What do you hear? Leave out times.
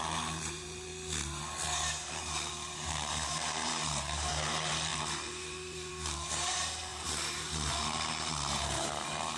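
SAB Goblin 500 electric RC helicopter in low, banked flight: the main rotor blades chop steadily under a motor-and-gear whine whose pitch and loudness rise and fall with the manoeuvres.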